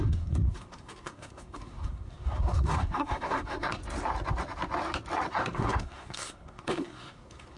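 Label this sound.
beeswax foundation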